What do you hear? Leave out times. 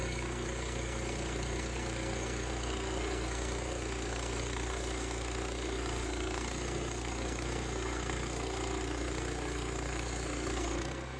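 Wood-Mizer LX25 band sawmill sawing through a pine log.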